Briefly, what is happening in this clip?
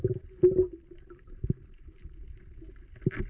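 Underwater sound picked up by a diver's camera.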